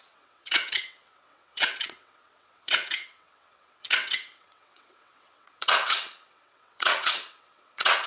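Eight sharp metal snaps about a second apart, each a quick double click. The first four come from a Kangaro plier-type staple remover working staples out of paper; the last four, broader and fuller, from a MAX HD-50F flat-clinch stapler driving staples through a stack of paper.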